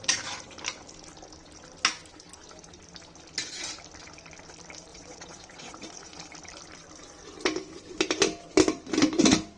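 Watery curry in a steel pressure cooker sloshing and bubbling, with a few scattered clinks of a steel spoon on the pot. About eight seconds in comes a quick run of loud metal clanks and scrapes as the cooker's lid is handled and fitted.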